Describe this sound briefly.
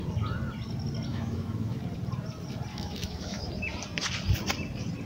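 Leaves and dry stems rustling as a hand pushes through low weeds.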